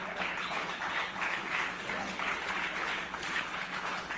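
Congregation applauding: many hands clapping at once, steady throughout.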